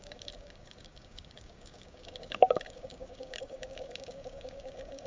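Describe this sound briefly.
Underwater ambience picked up by a camera beneath the sea surface: a continuous crackle of small clicks.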